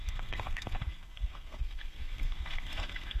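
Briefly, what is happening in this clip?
Scott Genius full-suspension mountain bike ridden over a dirt singletrack: steady tyre noise on dirt with frequent sharp knocks and rattles from the bike over bumps, and a low rumble of wind on the chest-mounted camera.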